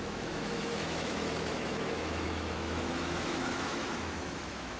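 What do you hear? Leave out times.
Road traffic going by on a street: several vehicles pass one after another, each swelling up and fading away.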